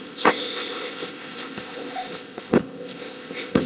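Two hard hammer blows on a wooden fence stay, about a second apart near the end, driving the stay down against its post; a lighter knock comes at the very start.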